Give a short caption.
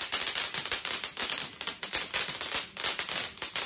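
Ground fountain firework spraying sparks, with a dense, uneven crackle and hiss.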